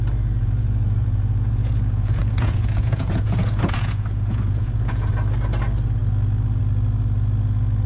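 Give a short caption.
Kubota KX057-5 mini excavator's diesel engine running steadily. Over it come repeated sharp cracks, knocks and crashes, in several clusters, as the bucket breaks up and shoves wooden boards and sheeting.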